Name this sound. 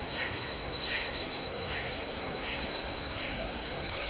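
birds and insects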